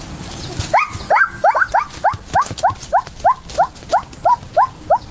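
An animal calling in a fast, even series of short, rising yelping notes, about three a second, starting about a second in.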